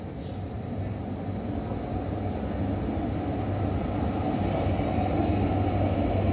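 Stadler Variobahn five-section low-floor tram running past on street track, its running noise growing louder as it approaches and goes by close, loudest about five and a half seconds in.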